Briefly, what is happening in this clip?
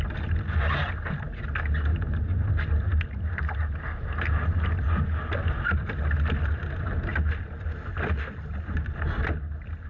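Wind buffeting the microphone in a steady low rumble, with water splashing and slapping against a Laser dinghy's hull in frequent short knocks as the boat is held at low speed in chop.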